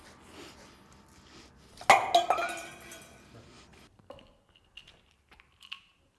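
A single loud clang about two seconds in, ringing on for about a second, followed by a few light clinks and taps.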